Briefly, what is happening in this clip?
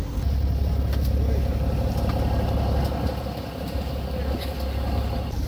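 Fishing boat's engine running steadily, a low drone, with scattered short knocks over it.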